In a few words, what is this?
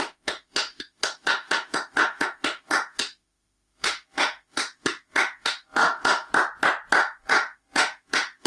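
hands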